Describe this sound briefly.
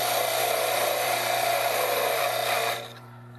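Wood lathe running with a steady low hum while a hand-held turning tool cuts a spindle of wooden knobs. The rasping cut comes in passes, with several short pauses where only the lathe hum remains.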